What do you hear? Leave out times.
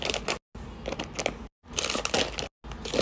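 Plastic candy wrappers and foil chip bags crinkling as they are handled and packed into containers.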